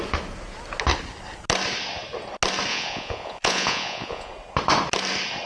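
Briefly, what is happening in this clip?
Semi-automatic pistol shots fired through an action-shooting stage: about two dozen sharp cracks, many in quick pairs, spaced irregularly, each with a short ring-off.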